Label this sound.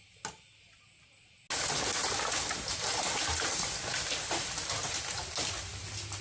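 knocking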